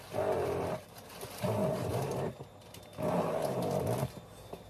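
Handheld stick blender whizzing tomatoes in a plastic jug, run in three short pulses of about a second each, its motor pitch wavering as the blade works through the chunks.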